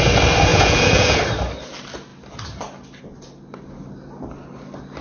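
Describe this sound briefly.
Electric kitchen mixer running steadily, its beaters working through ingredients that are not yet at room temperature.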